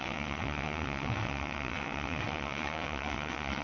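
Diesel engines of two tracked excavators, a JCB and a Tata, running steadily under digging load. A few metallic clanks come from the working buckets and arms: one at the start and a cluster about three seconds in.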